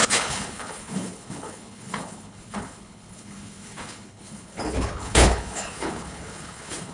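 A few footsteps across a room, then a door opened and shut with a heavy thud about five seconds in.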